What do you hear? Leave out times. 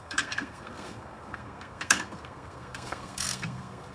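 Hand ratchet and socket working a rear brake caliper slide-pin bolt.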